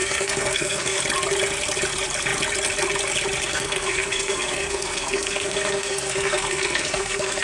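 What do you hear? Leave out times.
Water pouring steadily from a pipe spout into a stone shrine purification basin (temizu basin) and splashing over its rim.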